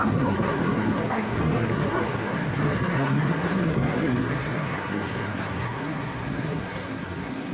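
Thunder rolling over steady rain: it breaks in suddenly loud, then a low rumble slowly fades.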